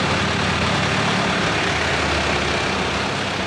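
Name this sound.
engine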